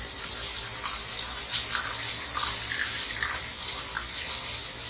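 Water draining off a tilted steel plate of soaked poha (flattened rice), with irregular small splashes and drips onto a wet counter.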